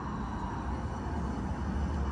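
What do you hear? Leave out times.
Light-rail trolley cars passing close by the platform, a steady rumble of wheels on the rails with a faint, steady high whine above it.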